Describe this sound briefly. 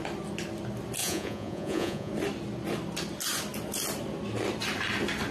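Eating by hand: fingers scraping rice off a steel plate and chewing, with a few sharp crunches.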